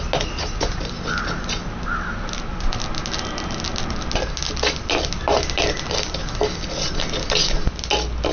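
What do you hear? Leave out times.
Wooden spatula stirring and scraping mustard, fenugreek and cumin seeds as they dry-roast in an iron kadai, with many irregular sharp clicks and scrapes.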